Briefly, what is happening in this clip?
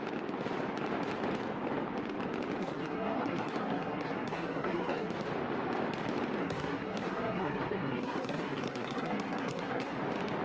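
Aerial fireworks display going off in a dense, unbroken barrage of bangs and crackle, many shells bursting over one another.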